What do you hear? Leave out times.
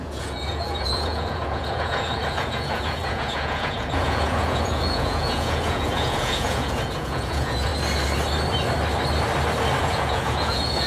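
Heavy earthmoving machinery working: a diesel engine running steadily under a wash of metal-on-metal clanking, with a high squeal that comes and goes.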